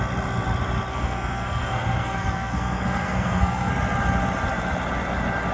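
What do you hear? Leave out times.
Diesel farm machinery running steadily under load: a tractor or combine harvester engine rumbling, with a steady high whine over it that wavers a little in pitch.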